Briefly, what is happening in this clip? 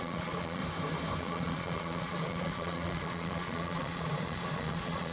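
Bambu Lab 3D printer running mid-print: a steady whirring hiss of its fans and motors, with a low hum and a few faint steady tones.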